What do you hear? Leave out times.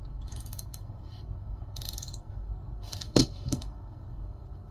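Small handling sounds at a table: a few soft clicks and short scrapes.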